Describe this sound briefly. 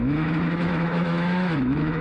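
Dirt bike engine under way on a trail ride.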